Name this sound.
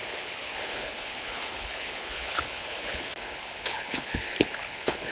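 footsteps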